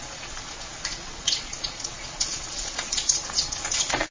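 Poha and potato cutlets deep-frying in hot oil in a kadai: a steady sizzle with frequent crackles and pops. It cuts off suddenly near the end.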